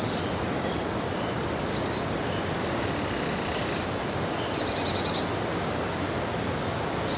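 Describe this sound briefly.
A chorus of insects trilling in one steady, unbroken high note, with short chirps scattered above and below it, over a steady rushing hiss.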